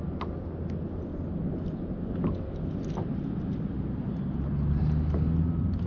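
Steady low hum of a boat motor, with scattered light clicks and knocks on the boat.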